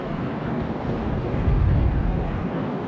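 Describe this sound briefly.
Wind buffeting the microphone in uneven low gusts, over a steady rush of sea and water noise.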